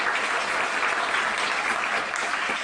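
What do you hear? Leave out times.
Audience applause, many hands clapping steadily.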